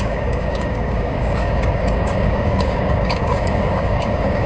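A person chewing food with faint, scattered clicks of handling it, over a steady low rumble in a car cabin.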